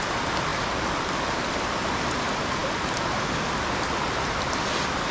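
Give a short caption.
Mountain stream water rushing steadily, with a couple of faint clicks.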